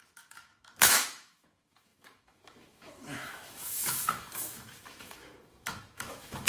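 Nail gun firing into 2x4 framing lumber: a few sharp shots spaced irregularly, the loudest about six and a half seconds in.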